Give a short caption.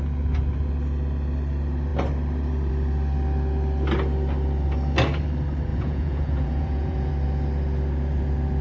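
Compact tracked excavator's diesel engine running steadily with the hydraulics working the boom, arm and bucket, and scattered sharp clunks from the moving arm and bucket linkage.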